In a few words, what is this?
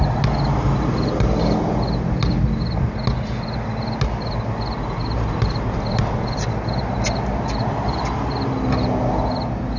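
basketball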